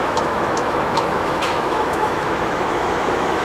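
Cabin noise of a MAN TGE van's 2.0-litre 177 hp diesel at motorway speed: steady engine drone with tyre and wind noise. Over it the turn-signal indicator ticks about twice a second during a lane change, stopping about two seconds in.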